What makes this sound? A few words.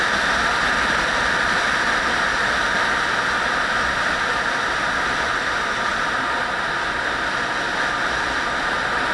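road noise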